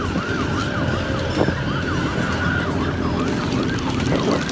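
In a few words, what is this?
fishing reel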